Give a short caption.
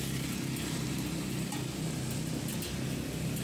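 Motorbike engines and road traffic rumbling steadily on a rain-wet street, swelling as motorbikes ride past.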